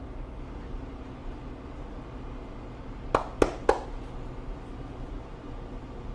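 Three sharp plastic clicks in quick succession, about a third of a second apart, near the middle, from the plastic housing of a ParaZero SafeAir parachute unit being handled during repacking. Low room hum underneath.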